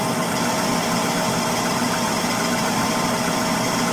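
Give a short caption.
Tempstar gas furnace running with its burners lit: a steady mechanical hum with a few faint steady tones. There are no bangs, so the burners are firing without the delayed-ignition explosion the furnace had before its Honeywell Smart Valve was replaced.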